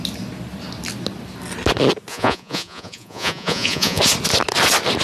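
Crunchy Flamin' Hot Cheetos being bitten and chewed close to the microphone: a few sharp crunches about two seconds in, then a dense run of crunching near the end.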